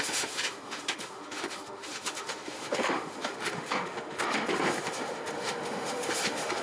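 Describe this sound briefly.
Plastic interior trim panels around a car's front trunk being fitted and pressed into place: a string of sharp plastic knocks, clicks and rattles, over a steady background noise.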